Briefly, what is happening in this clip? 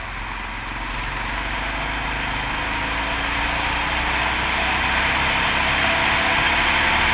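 Yamaha TT600RE's single-cylinder four-stroke engine running under way on the road, with wind rushing over the camera.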